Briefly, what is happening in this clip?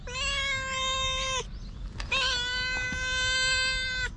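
Tortoiseshell stray cat meowing over and over, about a dozen long, drawn-out meows with short gaps between, while being petted.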